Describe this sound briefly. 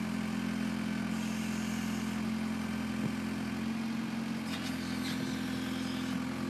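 1996 Rosco RB48 road sweeper's engine running steadily as the machine drives along.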